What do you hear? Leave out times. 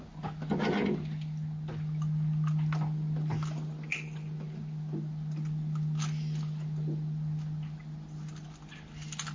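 A largemouth bass being fought to the boat and landed by hand: scattered knocks and thumps on the boat.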